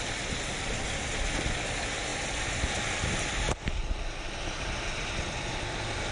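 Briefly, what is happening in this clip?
Wind noise on the microphone over the steady low rumble of a moving vehicle.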